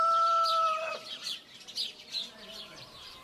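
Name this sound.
birds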